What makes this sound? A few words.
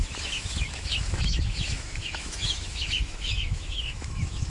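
bird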